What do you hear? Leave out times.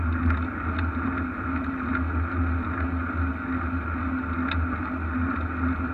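Steady, muffled low rumble of wind and road noise on a bicycle-mounted camera while riding, with a few sharp clicks from bumps in the path.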